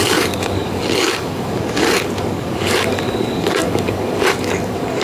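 Crunching of crisp breadcrumb-coated fried calamari (hanchi) being bitten and chewed, a sharp crunch roughly every second.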